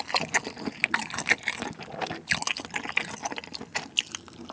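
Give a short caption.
Close-miked eating of spicy malatang with Chinese glass noodles and dried tofu.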